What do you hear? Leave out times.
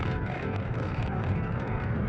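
Class 750 diesel locomotive's V12 engine running steadily under way, with wheels on rail, heard from the cab.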